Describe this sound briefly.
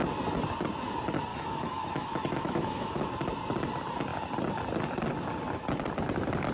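Fireworks barrage.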